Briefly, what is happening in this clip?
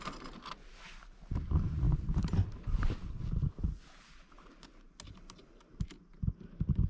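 Scattered light clicks and clinks of small metal tool parts, sockets, bolts and a cordless impact driver, being handled and set down.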